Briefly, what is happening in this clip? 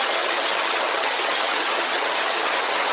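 Heavy rain falling steadily: a dense, even hiss of countless drops that holds at a constant level throughout.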